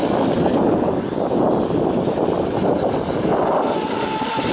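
Wind buffeting the microphone over the distant whine of an RC speedboat's brushless electric motor (Leopard 2860 2700kv) running at speed across the water. The motor's thin, steady whine becomes clearer near the end.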